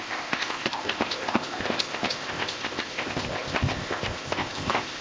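Running footsteps: the shoes of several runners slapping on an asphalt road as they pass close by, in an uneven patter of quick steps, with voices in the background.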